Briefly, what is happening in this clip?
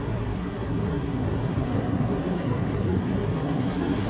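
Diesel freight locomotives of a coal train approaching, their steady engine drone and rumble growing louder, with wind noise on the microphone.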